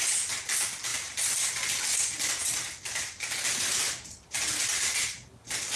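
A plastic 3x3 speedcube being turned fast in a timed solve: a continuous rapid clatter of layer turns, broken by a few brief pauses in the second half.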